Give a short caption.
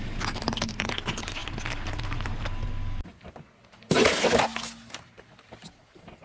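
A car tyre rolling over and crushing a run of small objects: plastic jars of water beads, paper cups and a foil-wrapped item. There are about half a dozen sudden cracking and crunching bursts, some over a low rumble from the rolling car.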